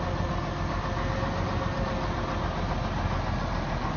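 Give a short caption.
1968 Mack fire engine driving slowly past at low engine speed, its engine running steadily.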